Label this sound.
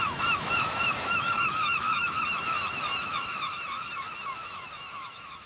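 gulls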